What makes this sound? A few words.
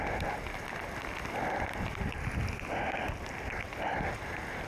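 breathing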